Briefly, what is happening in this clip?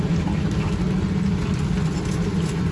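Battered chicken skewers sizzling in a deep fryer's hot oil, over a steady low hum.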